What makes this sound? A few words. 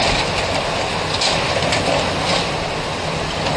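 wind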